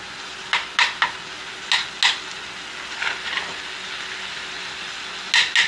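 A metal spoon clinking and scraping against a stainless steel skillet as scrambling eggs are broken up in the pan. The sharp clinks come in small groups: three, then two, a softer scrape, and four in quick succession near the end.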